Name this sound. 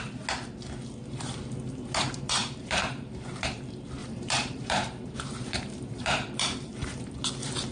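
fork in bowl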